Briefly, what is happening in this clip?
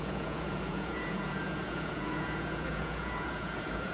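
Sendai Subway Tozai Line 2000-series train standing at the platform with its doors open, its equipment giving a steady hum and low rumble with a faint high whine.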